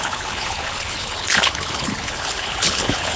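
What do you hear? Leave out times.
Shallow creek water trickling steadily over rocks, with a few sharp clicks scattered through it.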